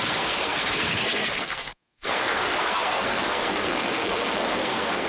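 Loud, dense noise spread across all pitches, made by converting a fractal or photograph into sound with Photosounder. It cuts out suddenly for about a quarter second a little after one and a half seconds in, then resumes.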